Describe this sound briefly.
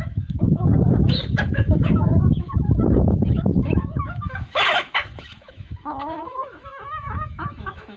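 A flock of domestic hens clucking and calling.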